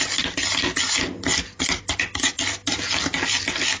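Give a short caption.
Plastic spoon stirring and scraping thick homemade paint (powder, glue and water with red colouring) in a glass bowl.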